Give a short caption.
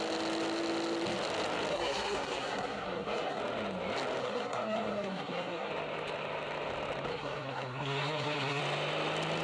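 The turbocharged flat-six of a 650 hp Porsche 911 TurboCup race car at full effort, heard from inside the cabin.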